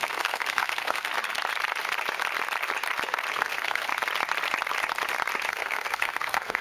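Audience applauding: dense, steady clapping that stops sharply near the end.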